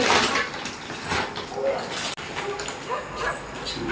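Plastic carrier bag rustling and crinkling in irregular bursts as a gift is pulled out of it.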